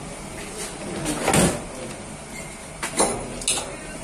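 Tools being handled on a wooden workbench: one heavy knock about one and a half seconds in, then two sharper clicks near the end, as a soldering iron is taken up for work on a circuit board.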